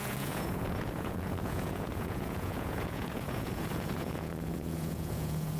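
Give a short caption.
DJI Phantom 2 quadcopter's motors and propellers running steadily in flight, heard from the craft itself, with wind noise on the microphone. The pitch of the motor tone shifts now and then as the drone changes speed.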